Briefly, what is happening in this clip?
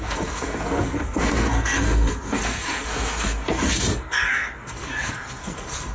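Irregular knocks and thumps of a Keter plastic shed's panels and frame being handled and fitted.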